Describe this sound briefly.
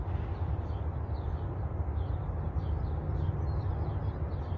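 Many small birds chirping continually, faint and overlapping, over a steady low rumble.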